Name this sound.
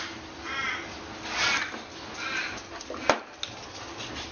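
hand tools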